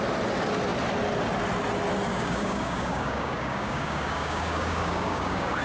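Road traffic passing close by: steady engine and tyre noise from vehicles on the road, with a deeper engine rumble growing louder in the second half.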